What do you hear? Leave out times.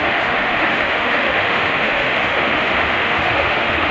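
Shallow mountain river running over stones: a steady, even rushing of water.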